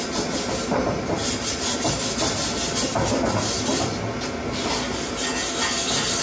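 Irregular scraping and rubbing of metal on a steel diff housing being worked by hand, with a few small knocks.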